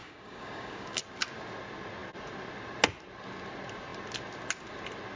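Eggs being tapped and cracked against the rim of a mixing bowl: a handful of short, sharp taps and cracks, the loudest about three seconds in, over steady faint background noise.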